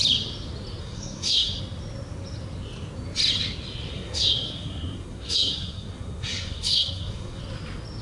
Morning ambience on the center of a small village, a very quiet morning.
Ars-en-Ré, France, 21 May 2018, 08:05